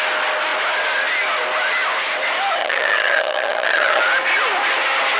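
CB radio receiving an open channel: steady static with faint, garbled distant voices and a few whistling heterodyne tones. The noise starts suddenly and cuts off just after the end.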